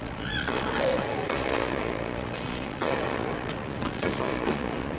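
Tennis ball struck back and forth by racquets in a rally: four sharp pops, the two loudest about one and a half seconds in and a little after four seconds in, each echoing briefly around the indoor court hall.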